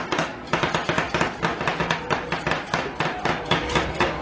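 Metal spatulas chopping and tapping quickly on the frozen steel pan of a rolled-ice-cream station, several sharp strikes a second, as the ice cream base is chopped while it freezes.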